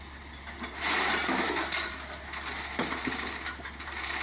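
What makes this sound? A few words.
truck engine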